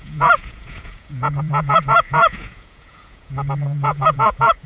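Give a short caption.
Goose calling.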